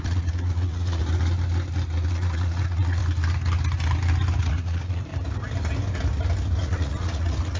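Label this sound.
race car engine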